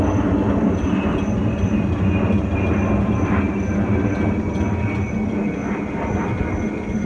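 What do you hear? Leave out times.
Jet engines of a twin-engine airliner passing overhead: a steady low rumble with a faint high whine that slowly falls in pitch as the aircraft moves away.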